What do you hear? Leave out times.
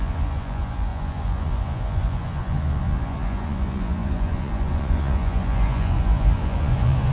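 A car driving in traffic: steady engine and road rumble.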